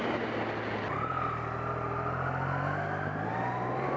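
Motorcycle engine under acceleration, its pitch climbing steadily from about a second in, over the rush of wind on an action camera's built-in microphone.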